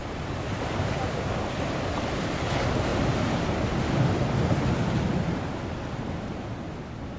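Sea surf: a wash of waves swelling to a peak around the middle, then slowly falling away.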